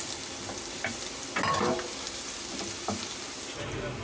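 Minced garlic sizzling in hot oil in a nonstick pan as a wooden spatula stirs and scrapes it, with a few light clicks and one louder knock of the spatula against the pan about one and a half seconds in. The sizzle eases off near the end.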